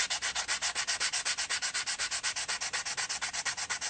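Hand sanding of a carved wooden part with sandpaper stuck on a balsa-wood stick: quick back-and-forth strokes at about eight a second, a steady rhythmic hiss, as the wood is shaped to a slight curve.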